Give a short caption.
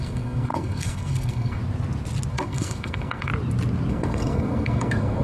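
A cleaver chopping lemongrass stalks on a wooden chopping block, sharp knocks with a short metallic ring.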